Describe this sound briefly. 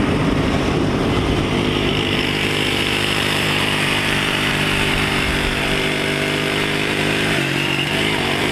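Small motorcycle engine running steadily at cruising speed close alongside, heard over road and wind noise from a moving car.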